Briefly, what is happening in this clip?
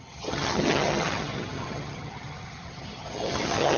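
Small river waves washing in at the water's edge.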